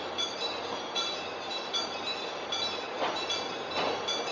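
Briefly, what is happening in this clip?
Korail Mugunghwa passenger train's coaches rolling past with regular clickety-clack of wheels over rail joints.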